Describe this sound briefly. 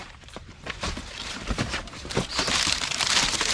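Rustling of plastic garbage bags and trash, with scattered knocks, as rubbish is stuffed into a car's front seat.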